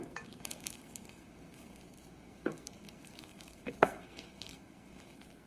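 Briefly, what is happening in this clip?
Spatula stirring mashed potatoes in a glass bowl, with soft squishing and several knocks of the spatula against the bowl and pot.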